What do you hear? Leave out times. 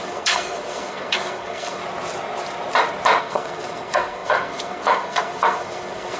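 Ground beef, onions and green peppers browning in a large stainless steel pot, sizzling steadily, while a utensil stirs the meat and knocks and scrapes against the steel many times at an irregular pace.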